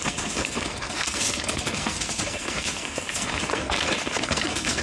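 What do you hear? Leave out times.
Mountain bike rolling down a rocky trail, tyres and frame clattering over rock with many irregular sharp knocks, heard through a microphone inside a full-face helmet.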